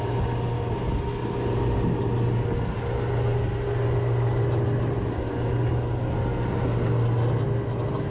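Steady mechanical drone of the head boat's engine running while the deck anchor winch hauls in the anchor rope: a constant low hum with a steady higher whine over it.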